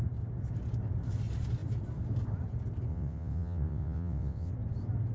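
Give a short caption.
Steady low running rumble of a Eurostar high-speed train heard from inside the passenger carriage at speed.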